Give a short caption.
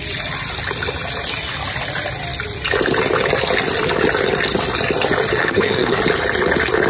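Water pouring into a large aluminium basin of rice while hands swish and rub the grains, washing the rice.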